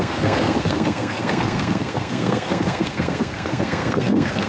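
Water splashing and churning as a large hooked fish thrashes while it is hauled out, with scattered small knocks and rustles and a short louder thump near the end.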